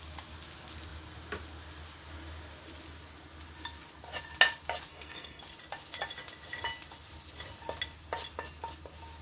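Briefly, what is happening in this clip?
A spatula stirring and tossing dried shrimp and almonds in a nonstick frying pan, with light clicks and scrapes.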